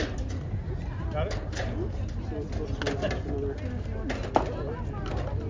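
Indistinct chatter of people talking near the microphone, with a few sharp pops or clicks, the loudest about four and a half seconds in.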